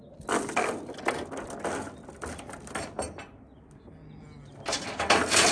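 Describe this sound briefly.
Steel tie-down chain rattling and clanking as it is hooked to a tractor's frame and pulled across a wooden trailer deck.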